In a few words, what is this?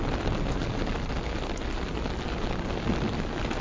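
thunderstorm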